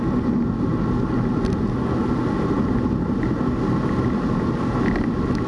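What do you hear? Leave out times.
Steady rushing wind and road noise from riding a road bicycle at speed, with a constant hum running through it.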